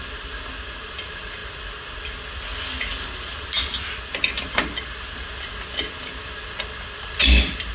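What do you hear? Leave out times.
Small metallic clicks and ticks from handling drum-brake shoe hold-down hardware (retaining pin and spring) at the brake backing plate.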